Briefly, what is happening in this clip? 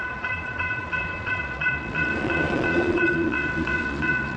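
Birds chirping over a low steady hum.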